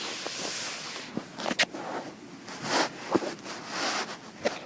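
Soft rustling and scuffing with a few light clicks in no regular rhythm: handling noise from hands and the phone moving against the cat's fur and the blanket.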